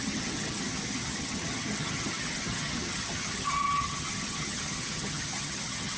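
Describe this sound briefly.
Narrow-gauge passenger train running along the track, heard from inside a carriage.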